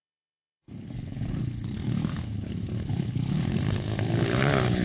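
Dirt bike engine running, starting about a second in, its pitch rising and falling as it revs about four seconds in.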